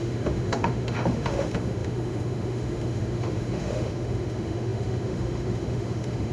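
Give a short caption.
Pancit noodles being stir-fried and tossed in a pot: a steady frying sizzle under a low hum, with scattered clicks and knocks of a wooden spoon and plastic spatula against the pot.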